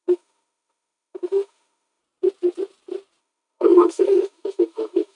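Background television sound picked up by a headset microphone: fragments of a voice that come through as short, choppy bursts with dead silence between. The microphone's noise suppression and noise gate keep opening and closing on the sound.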